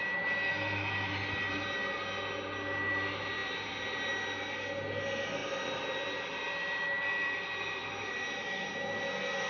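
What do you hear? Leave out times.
Full-metal Kirby G4 upright vacuum cleaner with its aluminum fan running steadily as it is pushed over carpet: a steady motor drone with a high steady whine.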